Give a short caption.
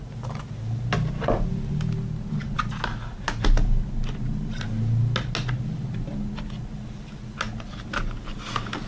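Plastic CD jewel cases handled in a cardboard slipcase, with light clicks and scrapes.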